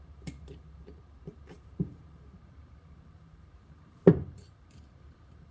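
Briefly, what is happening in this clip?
Light metallic clicks and taps of small steel ratchet parts being handled and fitted into a 3/4-inch ratchet head by hand.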